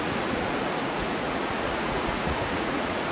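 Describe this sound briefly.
Steady rushing of sea surf and wind.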